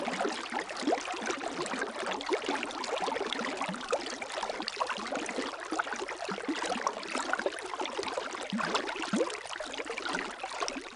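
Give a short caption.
Gentle lake waves lapping at the shore: a continuous, even sound of small splashes and trickling water, without distinct surges.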